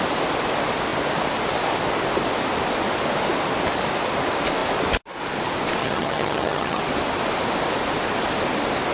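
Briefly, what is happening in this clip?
Shallow rocky stream flowing, a steady rush of water.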